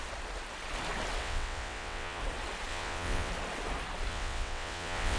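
Small wind-driven waves washing and breaking on a sandy lakeshore in a steady, swelling wash, with wind rumbling on the microphone.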